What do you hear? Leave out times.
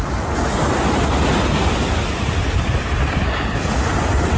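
Outdoor city street ambience: a rushing noise that swells and fades several times over a steady low rumble.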